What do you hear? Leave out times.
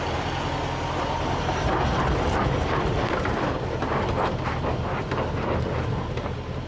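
2014 Range Rover Sport's supercharged V8 running steadily at low speed while the tyres crunch and crackle over dirt and gravel.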